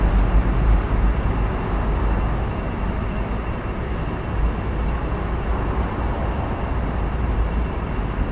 Macuhova ulica, Maribor, Slovenia - corners for one minute
one minute for this corner - macuhova ulica, parking
8 August 2012